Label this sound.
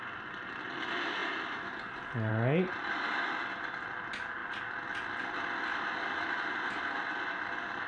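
radio receiver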